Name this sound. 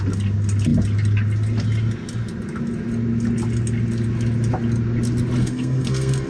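boat engine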